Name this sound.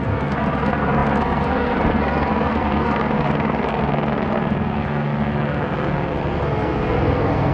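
helicopter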